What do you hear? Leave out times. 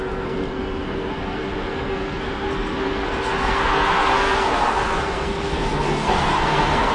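Scooter riding along at a steady speed.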